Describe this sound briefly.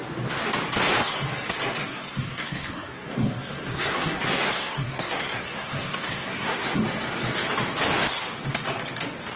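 Four-cavity fully automatic PET stretch blow moulding machine running: pneumatic cylinders clack and knock at irregular intervals, with compressed air hissing.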